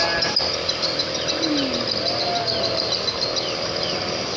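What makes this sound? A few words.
insect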